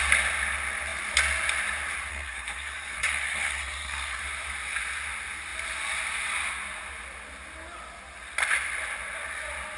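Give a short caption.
Ice hockey game in an indoor rink: a steady hiss of skate blades scraping and carving the ice, broken by sharp clacks and thuds of sticks and puck.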